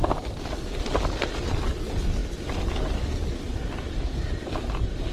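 Wind buffeting the microphone while a bicycle rolls over an off-road trail, the tyres rumbling, with scattered crunches and rattles.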